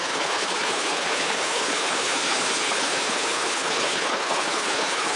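Steady wind blowing across the microphone, an even, unbroken rush of noise.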